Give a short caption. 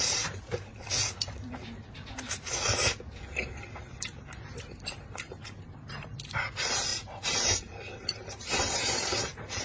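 Noodles being slurped up in repeated short sucking bursts, with wet chewing clicks in between.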